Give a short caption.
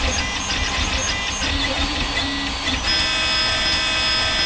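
3D printer running: its stepper motors sound in short changing tones and clicks as the print head moves, over a steady hum.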